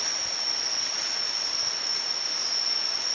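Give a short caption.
An insect trilling steadily outdoors: one unbroken high-pitched tone over a faint hiss.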